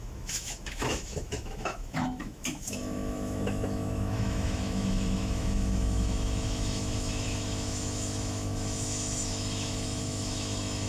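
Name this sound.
heat gun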